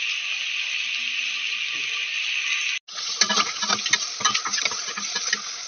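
Sliced mushrooms sizzling in butter in a stainless-steel pot, a steady hiss. After a brief break about three seconds in, a utensil stirs them, clicking and scraping against the pot over the sizzle.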